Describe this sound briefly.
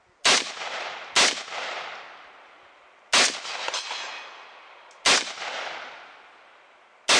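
AR-15 rifle shots fired outdoors from a prone barricade position, each crack trailing off in a long echo.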